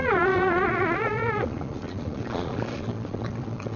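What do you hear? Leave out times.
Newborn boxer puppy crying.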